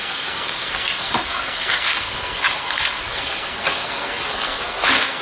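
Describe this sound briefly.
Red clay bricks cracking under bare-hand palm strikes: several sharp knocks at irregular intervals.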